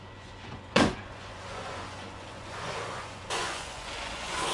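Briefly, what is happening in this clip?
Hand pump pressure sprayer spraying water into a hot bakery oven over bread rolls, the water turning to steam for the crust.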